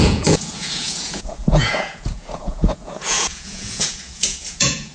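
Two sharp metal knocks in the first half-second, then faint clinks and scrapes of steel tools: a bolt extractor socket being fitted over a rounded rear-subframe bolt.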